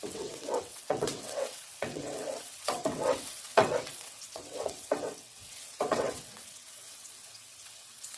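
Wooden spatula stirring diced bell pepper and onion sautéing in hot oil in a non-stick fry pan: scraping strokes about twice a second over a light sizzle. The stirring stops about six and a half seconds in, leaving just the steady sizzle.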